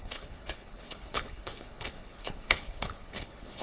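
A deck of tarot cards being shuffled by hand: crisp, irregular slaps and flicks of cards, about three or four a second.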